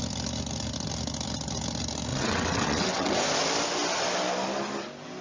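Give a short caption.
Pro Mod drag cars' big V8 engines idling loudly and steadily at the starting line.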